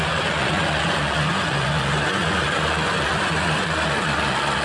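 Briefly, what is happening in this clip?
Sonalika tractor's diesel engine running steadily under load as it tows a trailer piled with rice straw through deep mud, a continuous low drone with a pulsing beat.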